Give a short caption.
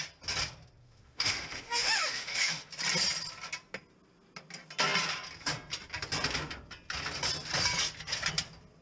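Scrap metal clanking, rattling and scraping as long metal pipes are shoved into a van's cargo area packed with appliance cabinets and a metal rack.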